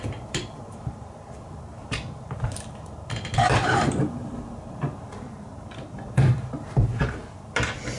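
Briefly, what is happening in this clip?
Plastic K'nex rods and connectors clicking as they are snapped together and set down on a wooden tabletop: scattered sharp clicks and taps, a handful of them much louder.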